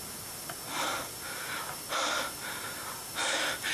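A man breathing audibly through his mouth: three short breaths, about a second apart.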